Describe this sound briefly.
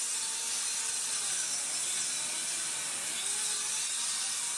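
Hand grinder running continuously against steel, a harsh hiss with a motor pitch that keeps dipping and recovering as the disc is loaded and eased off.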